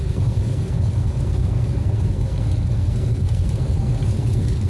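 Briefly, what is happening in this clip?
Steady low road and engine rumble heard inside a car cruising at freeway speed on a rain-wet road.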